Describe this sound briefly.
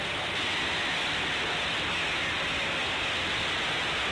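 Racing quad ATV engines filling an indoor stadium, heard as a steady, very loud, hissing din with no breaks.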